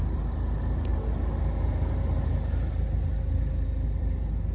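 2013 Ford Focus ST's turbocharged four-cylinder engine idling steadily through its 2.5-inch Magnaflow exhaust, a low even rumble with a faint hum on top.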